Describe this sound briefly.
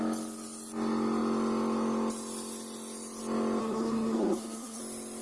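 Airbrush compressor motor starting and running steadily.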